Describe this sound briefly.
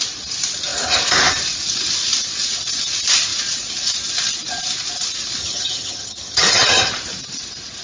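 Sliced green peppers sizzling in oil in a frying pan as they are stirred, with sharp clatters of the utensil and pan a few times.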